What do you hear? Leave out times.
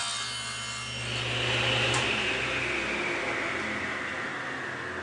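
Table saw starting up and running steadily, cutting a test piece of scrap wood held in a crosscut sled.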